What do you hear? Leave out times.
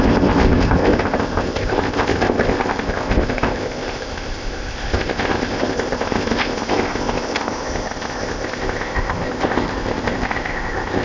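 Wind rushing over the camera microphone on a mountain-bike descent, steady and loud, with scattered knocks and rattles from the bike over rough trail.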